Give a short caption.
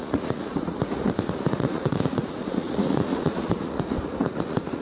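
Aerial fireworks bursting overhead in a continuous barrage.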